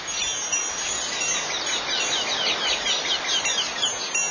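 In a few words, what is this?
wind chime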